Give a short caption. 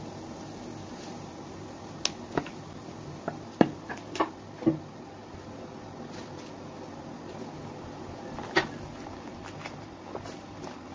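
Pot of tomato and lemongrass broth heating on the stove under a steady low background, broken by scattered clicks and knocks of chopsticks against the metal pot.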